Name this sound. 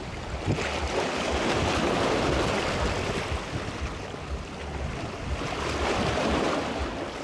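sea waves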